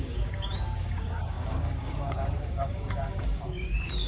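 Outdoor ambience: faint, indistinct voices of people talking at a distance over a low rumble, with a bird chirping briefly about a second in.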